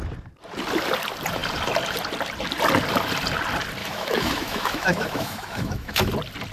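Kayak paddle strokes, the blades dipping and splashing, with water sloshing around the hull.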